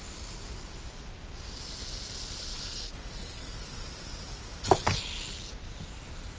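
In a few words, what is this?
snake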